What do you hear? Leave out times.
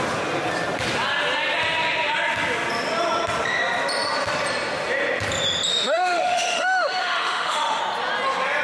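Basketball game on a hardwood gym floor: the ball bouncing as it is dribbled, sneakers squeaking, and indistinct calls from players and onlookers, all echoing in the large hall.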